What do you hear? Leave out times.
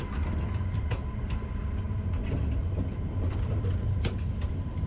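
Siemens Vectron electric locomotive heard from inside its cab while running, with a steady low rumble from the wheels on the rails, steady whining tones from the drive, and scattered clicks and knocks.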